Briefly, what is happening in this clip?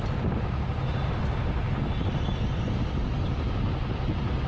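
Steady road noise from a moving vehicle in traffic, with a low engine drone and wind rumble on the microphone.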